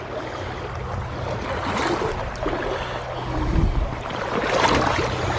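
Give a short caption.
Shallow river water running over a rocky bed: a steady rushing noise that rises and falls.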